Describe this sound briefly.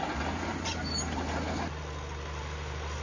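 A LiuGong crawler bulldozer's diesel engine runs steadily under load as the dozer pushes soil with its blade, giving a deep, continuous drone.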